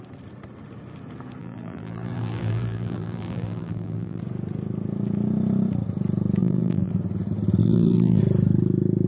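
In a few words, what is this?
motorcycle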